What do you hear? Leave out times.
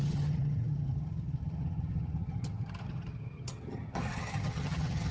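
Bajaj auto-rickshaw's single-cylinder CNG engine running with an uneven, pulsing beat.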